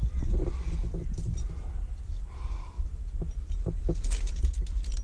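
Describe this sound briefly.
Metal climbing gear (carabiners and quickdraws on a harness) clinking and jangling in irregular clicks as the climber moves and clips, over a steady low rumble.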